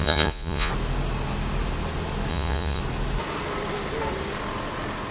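Steady factory machinery noise: a low motor hum under an even hiss, with a few clicks in the first second; the hum drops away about three and a half seconds in while the hiss goes on.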